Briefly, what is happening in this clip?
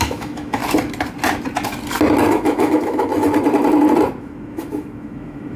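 Stiff clear plastic packaging of a braided fishing-line spool clicking and crackling as it is handled and opened.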